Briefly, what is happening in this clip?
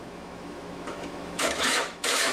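Cordless drill boring through the sheet-metal base pan of a window air conditioner to enlarge a drain hole.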